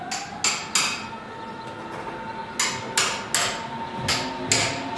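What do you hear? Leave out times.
Hand tool strikes on a block of natural stone, metal on stone, coming in quick runs of several blows with short pauses.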